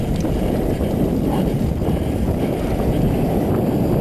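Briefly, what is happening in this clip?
Downhill mountain bike ridden fast, heard through a helmet or bar-mounted action camera: a loud, steady rumble of wind on the microphone mixed with tyre noise and the bike rattling over rough ground.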